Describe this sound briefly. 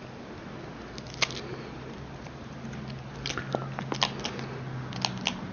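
A parrot biting and chewing at something: irregular sharp clicks and crunches.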